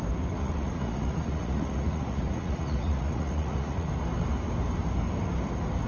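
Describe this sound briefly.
Steady chorus of insects: a continuous high-pitched trill that does not change, over a low rumble.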